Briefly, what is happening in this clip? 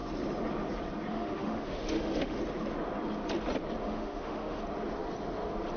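Sondors MadMods electric bike riding along asphalt: a steady rolling hum from the drive and tyres, with several steady tones that shift slightly with speed. A few light clicks come from bumps.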